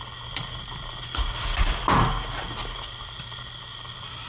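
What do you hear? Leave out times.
Metal parts of a new U-joint knocking and clinking as the cross and its bearing cups are handled and fitted into an axle shaft yoke by hand on a steel workbench. About half a dozen separate knocks at irregular intervals.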